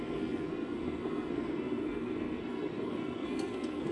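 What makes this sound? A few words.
hammer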